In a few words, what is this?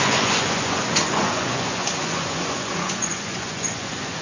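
ladle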